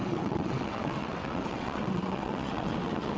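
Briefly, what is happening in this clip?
Freight train cars rolling past close by, a loud, steady rumble and rattle of steel wheels on the rails.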